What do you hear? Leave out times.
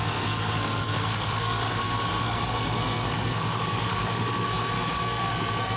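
Fiat 640 tractor's diesel engine running steadily under heavy load, driving a wheat thresher, with a steady high whine over the low drone.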